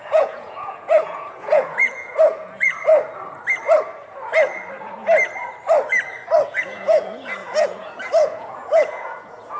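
Belgian Malinois barking steadily and repeatedly, about one and a half barks a second, as an aggressive bark at the helper in protection training.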